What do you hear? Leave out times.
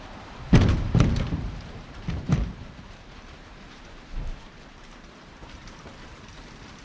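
Work sounds from stacking split firewood, sped up twenty times: a dense crackling hiss with several heavy knocks.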